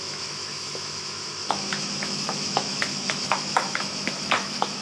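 Cicadas buzzing steadily in a high pitch. About a third of the way in, the heels of mule sandals start clicking on a tiled floor, a few sharp taps a second, as someone walks.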